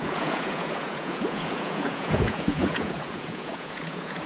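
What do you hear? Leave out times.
Small waves lapping and splashing against shoreline rocks, a steady washing sound, with a few faint knocks and clicks scattered through it.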